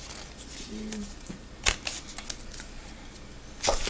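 Pokémon trading cards handled quietly, with a couple of soft clicks, then the foil wrapper of a booster pack crinkling near the end as it is picked up.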